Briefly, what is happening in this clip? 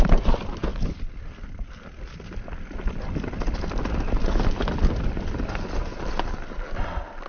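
Mountain bike ridden along a dry forest singletrack: tyres crunching over leaf litter and roots, the bike clattering over bumps in quick irregular knocks, over a steady low rumble.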